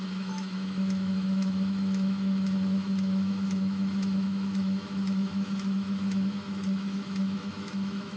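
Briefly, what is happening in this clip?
Diesel-fired auxiliary coolant heater of a 2016 Mercedes Sprinter running like a mini jet engine.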